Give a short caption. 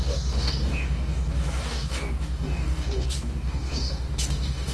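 Small birds chirping and calling in short phrases and trills, over a steady low hum.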